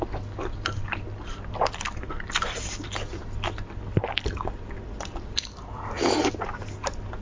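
Close-miked chewing of a mouthful of soft, sauce-glazed meat: a stream of wet smacking clicks. A short burst of noise comes about six seconds in, over a steady low hum.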